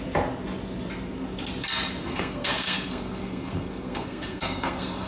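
Sharp clinks and knocks of the oven door's glass pane against its metal frame as the door is put back together. There are about five separate knocks, the loudest about two seconds in.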